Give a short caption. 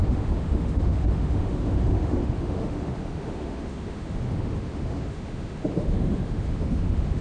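Soundtrack of a played film: a continuous low rumble with a hiss above it, with no speech.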